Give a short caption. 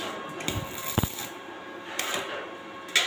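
Stick (arc) welding on a sheet-metal box.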